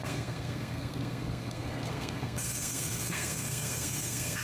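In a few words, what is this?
compressed air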